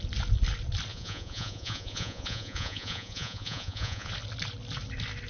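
Liquid trickling and splashing in a quick, uneven run of short spurts, about three or four a second.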